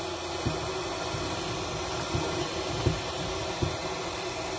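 Jeweler's gas soldering torch burning with a steady hiss, with a few faint ticks as the tweezers touch the silver ring.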